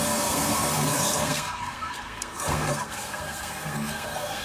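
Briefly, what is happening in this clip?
Wastewater churning and gurgling in a backed-up drain inspection chamber as a high-pressure jetting hose works at the clog in its outlet pipe, over a steady machine hum.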